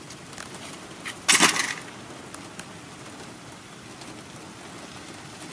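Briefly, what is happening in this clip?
Rain falling on a car, heard from inside the cabin as a steady patter.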